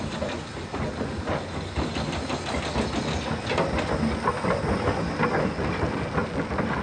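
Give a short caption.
Peckett 0-4-0 saddle tank steam locomotive passing: a quick run of exhaust beats with steam hissing.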